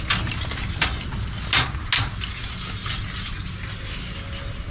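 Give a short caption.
Construction work: scattered clicks and knocks.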